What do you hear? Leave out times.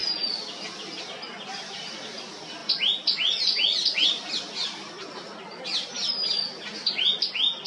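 Asian green bee-eater calling: bursts of rapid chirps, each a quick run of short falling notes, repeated several times.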